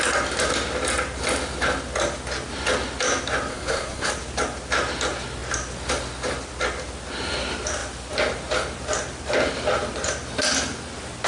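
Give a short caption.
Hand rivet nut tool clicking as it is worked on a rivet nut.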